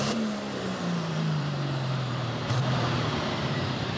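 Ford 7600 pulling tractor's diesel engine running hard, then its pitch falling steadily over the next two and a half seconds as the revs come down at the end of the pull. Two sharp knocks are heard, one right at the start and one near three seconds in.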